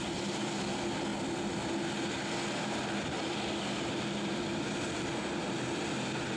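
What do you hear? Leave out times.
Boeing 787-8 Dreamliner's twin turbofan engines running at taxi power as the jet rolls past: a steady, even jet noise with a constant hum.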